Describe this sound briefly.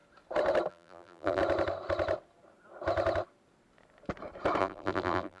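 Airsoft rifle firing full-auto in short bursts, about eight in a row, each a rapid mechanical rattle of shots; the gun is firing to suppress an opponent.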